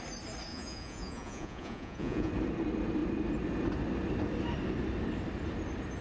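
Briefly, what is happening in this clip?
A vehicle running.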